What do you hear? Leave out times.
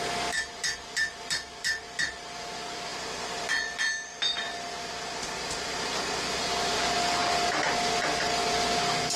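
Hand hammer striking hot steel on an anvil, forging the hanger hook of a fire poker.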